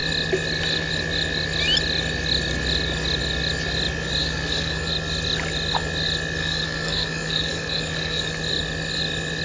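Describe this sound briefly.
Night chorus of bushveld insects: a steady high trill with an evenly pulsing chirp above it, over a low steady hum.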